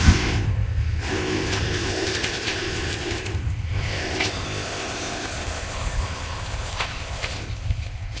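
Engine of a log-skidding vehicle running hard under load as it drags spruce logs, with scattered cracks and knocks. It dips briefly about four seconds in and eases off near the end.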